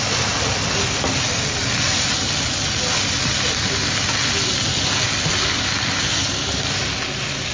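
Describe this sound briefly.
Green beans, potatoes, carrots and onion sizzling steadily in a frying pan, with three sharp clicks along the way.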